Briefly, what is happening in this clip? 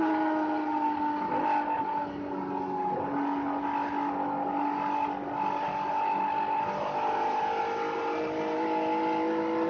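Race car engine heard from inside the cockpit under load on track, its note holding fairly steady with tyre and road noise underneath.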